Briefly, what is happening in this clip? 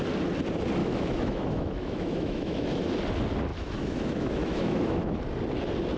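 Wind buffeting the microphone of a camera moving fast down a ski slope: a steady rushing that swells and dips, mixed with the hiss of snow underfoot.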